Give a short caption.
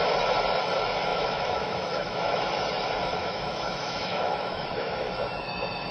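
Static hiss from a Coby shortwave radio's speaker as it is tuned across an empty stretch of the band in search of a station.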